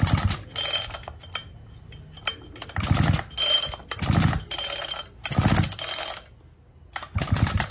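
73cc Falcon petrol chainsaw's recoil starter pulled again and again, cranking the two-stroke engine over without it firing, about one pull a second with a short pause near the end. With the spark plug out, this clears the excess petrol from the flooded cylinder.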